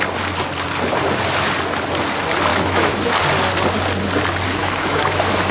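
Water rushing and splashing along the bow of a small wooden clinker-built sailboat, a François Vivier Ilur, as it sails through light chop.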